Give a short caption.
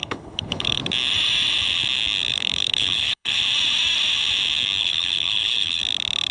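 Fishing reel's drag screaming as a hooked barbel runs and pulls line off the spool. It starts in a few short stutters.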